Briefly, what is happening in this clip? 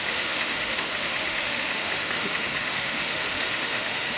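Homemade band sawmill running steadily between cuts, a constant even machine noise with no change in pitch or load.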